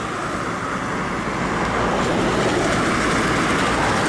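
Steady rushing noise of riding a bicycle along a street: wind on the microphone and tyres on the asphalt, growing a little louder over the first couple of seconds.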